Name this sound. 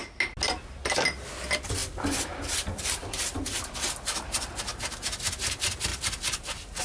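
hammer and chisel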